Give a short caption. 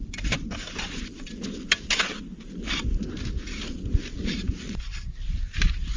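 Small hand shovel digging and scooping snow: a quick series of crunching scrapes, over a low steady rumble.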